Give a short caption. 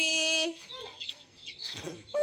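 Baby chicks peeping constantly in short high chirps. Three louder, drawn-out sounds rise above them, the last falling steadily in pitch.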